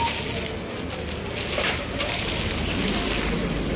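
Plastic bags rustling and crinkling as groceries are handled, with a sharp knock a little before two seconds in.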